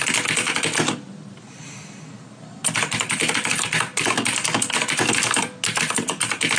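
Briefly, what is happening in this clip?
Fast, continuous typing on a computer keyboard.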